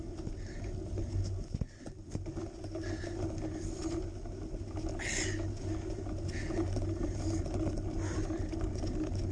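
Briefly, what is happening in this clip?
Steady wind rumble and tyre and drivetrain noise from a cyclocross bike ridden along a muddy track, heard through a bike- or rider-mounted action camera.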